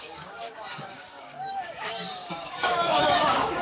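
Several people talking and calling out over each other outdoors, with street noise underneath; the voices get louder about three seconds in.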